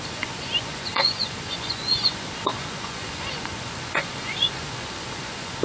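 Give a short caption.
Tennis balls being hit and bouncing on a hard court.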